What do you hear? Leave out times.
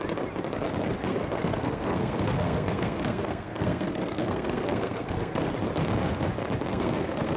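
Aerial firework shells bursting in a rapid, unbroken barrage, the bangs overlapping so closely that they merge into one continuous loud rumble: the massed finale of a fireworks display.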